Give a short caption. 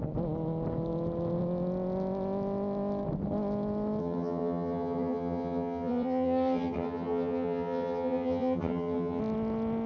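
Kawasaki ZX-4RR's 399 cc inline-four engine under hard acceleration on track: the revs climb steadily and drop sharply at each upshift, several times.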